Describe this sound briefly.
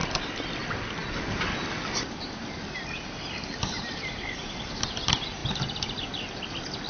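Outdoor ambience: a steady hiss of background noise with scattered faint, high chirps and ticks.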